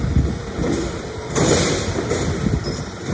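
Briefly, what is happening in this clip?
Labrie Automizer automated side-loader garbage truck running its engine while its hydraulic arm grabs, lifts and empties trash carts. Repeated bangs and clatter come as the carts are handled and the trash falls into the hopper, with short hissing bursts.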